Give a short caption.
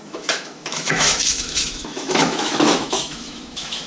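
Kitchen prep handling: scattered knocks, clinks and rustles of pots, dishes and utensils being picked up and set down.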